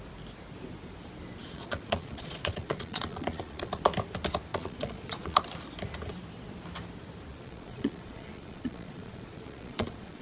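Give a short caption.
Typing on a MacBook laptop keyboard.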